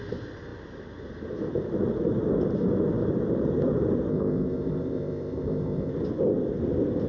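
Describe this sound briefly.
Thunder rumbling.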